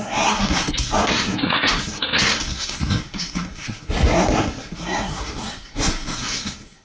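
Portuguese Water Dog puppy growling and grumbling in excited play, in rough bursts with the loudest about four and five and a half seconds in, dying away near the end.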